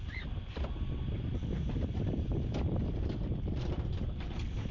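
Wind buffeting the microphone over the steady running of a boat's outboard motors at trolling speed, with a few sharp clicks and knocks.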